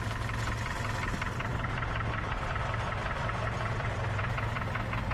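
Chevrolet Opala Comodoro's four-cylinder engine running with a regular knocking tap through it, a "toque, toque, toque" that makes it sound like a diesel. The knock is an internal engine noise whose cause has not yet been found; it appeared after the engine had been in use for some time.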